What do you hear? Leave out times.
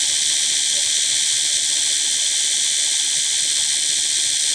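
Oral-B Vitality electric toothbrush running, a steady, even high buzz.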